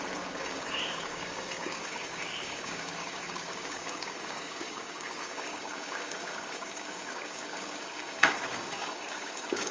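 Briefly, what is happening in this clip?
Steel ladle stirring and scraping meat in gravy in a large aluminium pot, over a steady sizzle from the hot pot.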